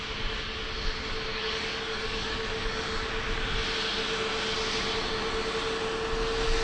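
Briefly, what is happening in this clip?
Jet airliner engines running.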